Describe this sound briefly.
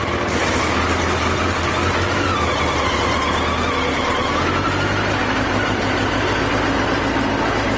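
Yamaha XJ900S Diversion's engine idling steadily.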